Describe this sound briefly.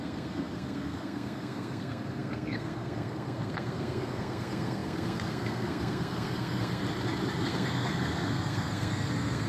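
Boat engines running steadily in a low drone as the vessels pass close by.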